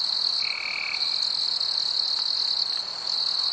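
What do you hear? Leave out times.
Night forest ambience: a chorus of insects trilling steadily at a high pitch, broken by brief pauses.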